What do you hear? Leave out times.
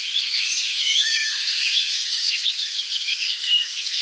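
Many birds chirping and singing at once: a dense chorus of short high chirps with a few longer whistled notes.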